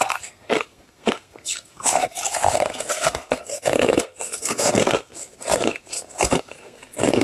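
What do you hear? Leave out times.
Hard ice being bitten and chewed: a rapid, irregular run of loud crunches and cracks as the ice breaks between the teeth.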